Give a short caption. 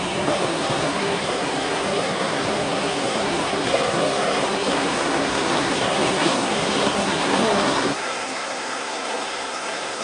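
Shallow rocky stream flowing, a steady rush of running water.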